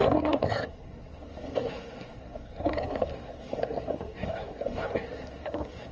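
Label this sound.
paintball marker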